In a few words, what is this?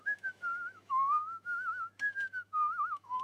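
whistling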